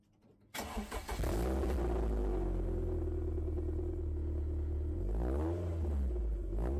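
2006 MG TF's four-cylinder engine heard loud and close at the tailpipe: it starts abruptly about half a second in and runs at a steady idle, then is revved briefly twice near the end.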